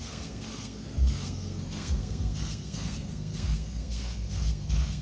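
Paint spray gun hissing in short, rapid bursts, about three a second, as pure thinner is fogged over the edge of fresh clearcoat to blend it into the old paint. A low, uneven rumble runs underneath.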